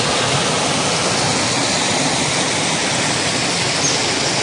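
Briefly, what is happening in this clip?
Stream water rushing and splashing over rocks through a broken masonry check dam: a steady, unbroken noise.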